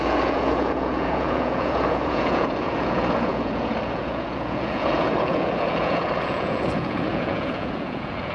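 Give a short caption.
Aircraft flying overhead: loud, steady engine noise with no clear beat.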